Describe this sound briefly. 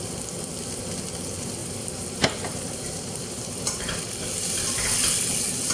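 Food frying in a covered stainless-steel pan on a gas hob, a steady low sizzle broken by a few sharp clicks.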